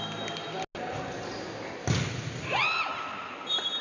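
Futsal being played in an echoing sports hall: the ball being kicked and bouncing on the court, with shouting voices and a few brief high-pitched squeaks. The sound cuts out for an instant just before a second in.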